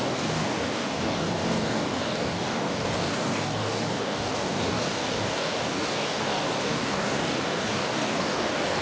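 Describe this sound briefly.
Steady outdoor ambience: an even rushing hiss with no distinct events.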